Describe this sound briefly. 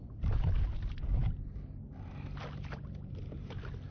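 Water splashing and knocks against a kayak as a hooked largemouth bass is brought alongside and landed.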